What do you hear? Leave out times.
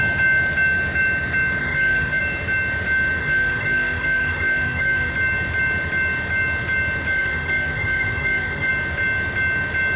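A freight train's boxcars rolling past with a steady rumble of wheels on rail.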